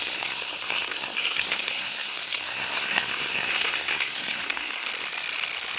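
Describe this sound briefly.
Toy train carrying an onboard camera, rattling and clattering steadily as its wheels run along plastic toy track.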